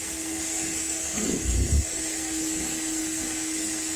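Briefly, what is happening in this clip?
Coin-operated car-wash vacuum running steadily with a high hiss and a constant hum.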